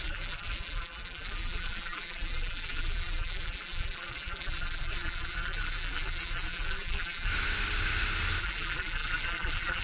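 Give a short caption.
Go-kart engine running continuously at racing speed, heard close up from a camera mounted on the kart.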